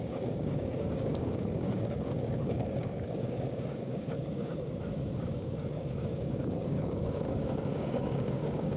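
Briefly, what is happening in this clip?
Longboard wheels rolling over asphalt: a steady, even rolling noise with no break.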